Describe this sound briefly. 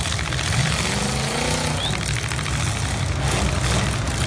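Demolition derby cars' engines running hard, revving up and down in pitch as the cars push and grind against each other.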